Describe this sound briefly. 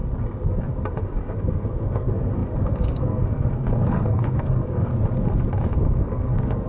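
Steady low rumble of a bicycle being ridden on a road, from wind on the microphone and tyres rolling on the tarmac, with a few sharp clicks and knocks from bumps.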